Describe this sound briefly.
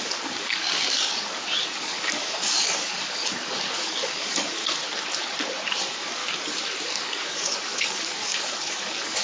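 Pork sizzling on a barbecue grill grate: a steady hiss with many small pops and crackles, mixed with the chewing sounds of people eating.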